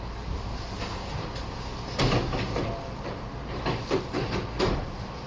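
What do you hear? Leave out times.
Nose Electric Railway 7200-series electric train running with a steady rumble. Its wheels clatter over the track.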